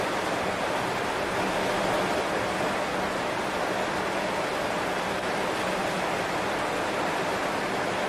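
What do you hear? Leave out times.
Heavy rain falling on banana leaves, a steady even hiss with no single drops standing out.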